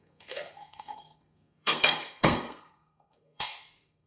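Heavy cleaver striking a hand-held coconut, cracking the shell open: three sharp knocks in quick succession about two seconds in, then a single higher, thinner crack near the end.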